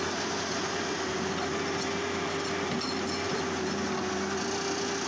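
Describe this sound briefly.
Halla HE130W wheeled excavator's diesel engine running under hydraulic load with a steady whine while its bucket dumps soil into a tractor trolley.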